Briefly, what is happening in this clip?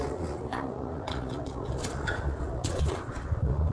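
Hand pruning shears snipping the shoots of a globe catalpa.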